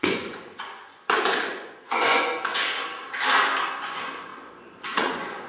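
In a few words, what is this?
compressed air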